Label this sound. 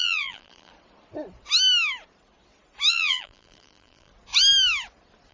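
cat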